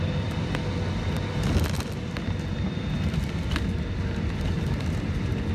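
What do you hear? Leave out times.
Airliner cabin noise as the jet rolls along the runway.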